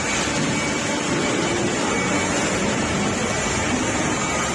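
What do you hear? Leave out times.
Steady whirring machine noise of CNC panel benders working sheet steel, a hiss with a few thin steady tones through it and no distinct clanks.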